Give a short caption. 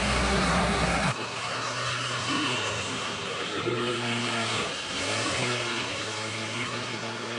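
XCMG FD30T 3-tonne diesel forklift's engine running steadily as the truck drives with a 3000 kg load.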